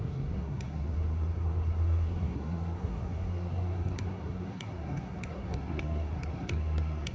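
Disposable lighter clicked over and over to light oil-soaked cardboard in a burner box: one click about half a second in, then about a dozen sharp clicks, two or three a second, from about halfway through. A steady low hum sits underneath.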